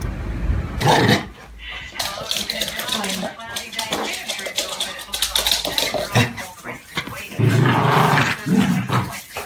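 Small pet dogs vocalising, with a television's voices in the background.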